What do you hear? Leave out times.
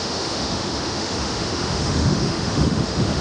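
Sea waves washing and breaking, a steady rush of surf with wind buffeting the microphone.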